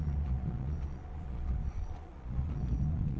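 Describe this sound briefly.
Steady low rumble of wind buffeting the microphone.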